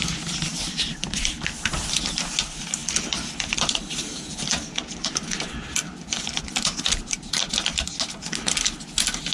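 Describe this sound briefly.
Allen key turning small screws out of a bicycle frame.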